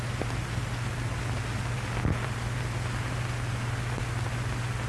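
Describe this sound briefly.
Steady hiss and low hum of an old film soundtrack, with a few sharp clicks.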